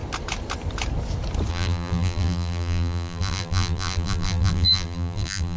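Camera shutters clicking again and again, sometimes in quick bursts, over a low rumble. A short high beep comes near the end of the bursts, followed by a louder single click.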